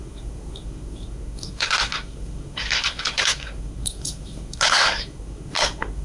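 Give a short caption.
Small plastic Lego Technic pieces clicking and rattling as hands rummage through them and drop them into plastic sorting tubs: irregular single clicks and short bursts of clatter.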